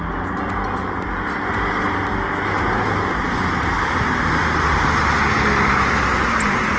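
A four-wheel-drive ute towing a caravan drives through a shallow floodwater crossing on a dirt track. Its engine runs under a rush of water splashing and spraying off the tyres, growing louder as it comes closer.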